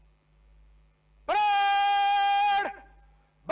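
A police parade commander's drill command: one loud, long-drawn shouted word held on a steady pitch for over a second, starting about halfway through and dropping in pitch as it ends. Before it, only a low steady hum.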